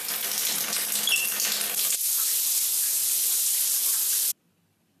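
Water running hard from a bath-shower mixer, with a brief high squeak about a second in. The sound changes character partway through as the shower head sprays against the tiles, then cuts off abruptly about four seconds in.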